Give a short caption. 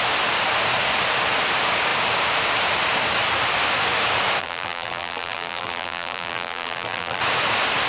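A steady, even hiss of noise with no breaks or separate sounds in it.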